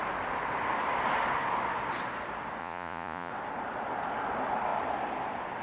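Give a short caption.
City street traffic.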